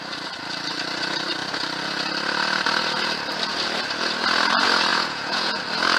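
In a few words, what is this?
quad bike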